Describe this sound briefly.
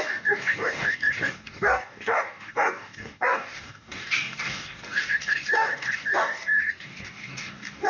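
Large mixed-breed dogs barking repeatedly in short, sharp barks. Between and over the barks, runs of a high, thin call pulse quickly at one pitch.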